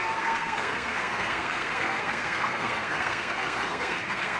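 Steady background hiss of room noise with no speech, and a faint thin tone that stops about a second in.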